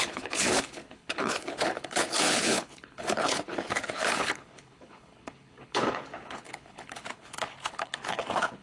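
Cardboard collectible box being opened and its clear plastic blister tray handled: irregular rustling, crinkling and sharp clicks, with a quieter stretch about halfway through.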